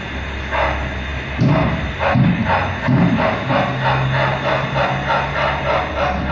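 O scale BR 57 model steam locomotive running, with a regular chuffing at about four beats a second. A few heavy thumps come in the first half.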